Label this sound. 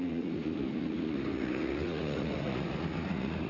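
dirt bike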